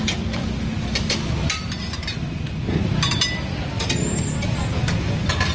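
Metal spatula clinking and scraping against a metal pan as chopped pork sisig is scooped out, a scatter of short sharp clinks over a steady low rumble.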